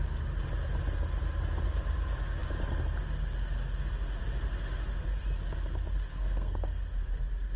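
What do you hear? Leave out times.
Semi-truck's diesel engine running with a steady low rumble, mixed with tyre noise from the wet road, heard from inside the cab while driving.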